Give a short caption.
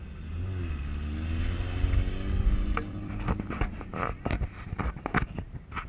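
Off-road race vehicle's engine revving up and accelerating.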